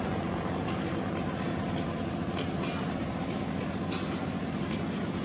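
A river passenger launch's diesel engine running steadily close by, a dense pulsing drone, with water churning in its wash.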